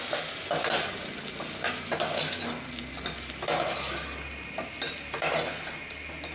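Steel spoon stirring broken wheat, moong dal and vegetables frying in a stainless steel pressure cooker: a steady sizzle, with repeated short scrapes and clinks of the spoon against the pot.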